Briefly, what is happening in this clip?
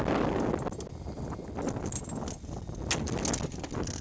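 A landing net is swung in over the side of a small boat with a rustle.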